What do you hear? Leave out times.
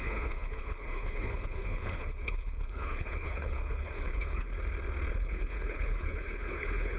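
2006 Suzuki GSX-R600 inline-four with a Two Brothers exhaust running as the bike rides along, heavily mixed with wind rumbling on the microphone.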